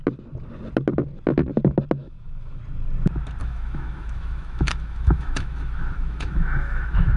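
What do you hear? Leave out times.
A boat's engine running at sea, with water rushing.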